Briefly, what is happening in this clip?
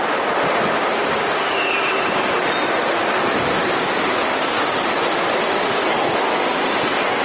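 New York City subway train pulling out of the station and running off down the tunnel: a steady, loud rolling rumble with a few brief, faint high-pitched wheel squeals.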